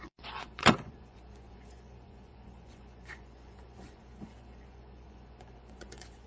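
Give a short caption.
Light rustling and scattered small clicks of ribbon being ruffled and twisted onto a wire wreath frame with twist ties.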